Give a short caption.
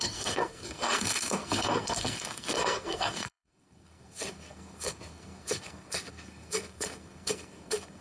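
Foil-covered slime being pressed and squeezed by hand in a clear bowl: thin metal foil crinkling and crackling along with sticky slime pops, in quick irregular crackles.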